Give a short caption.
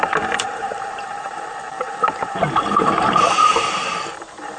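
Underwater ambience recorded on scuba: several surges of bubbling and hissing from a diver's breathing over a steady low hum.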